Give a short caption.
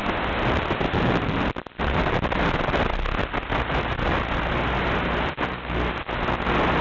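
Steady loud rush of wind and the electric motor and propeller of an E-flite UMX F-27 micro flying wing in flight, picked up by its onboard FPV microphone. A faint motor pitch rises and falls a couple of times, and the sound drops out briefly now and then.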